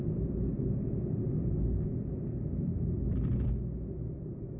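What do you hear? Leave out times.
Steady low road and engine rumble of a car driving on a paved road.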